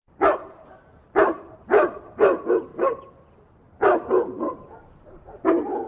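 A dog barking repeatedly, about ten barks: single barks and quick runs of two or three, with short pauses between.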